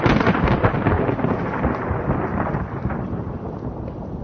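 A thunderclap over steady rain: a sudden sharp crack with crackling at the start, then a rumble that slowly fades while the rain hisses on underneath.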